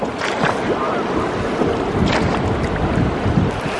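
Wind rumbling on the microphone over the rush of moving river water.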